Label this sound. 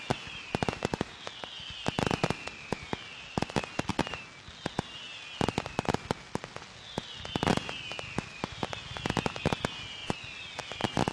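fireworks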